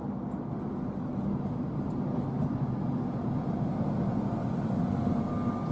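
Virgin Trains East Coast InterCity 225 train of Mark 4 coaches rolling past close by: a steady rumble of wheels on rail that grows a little louder.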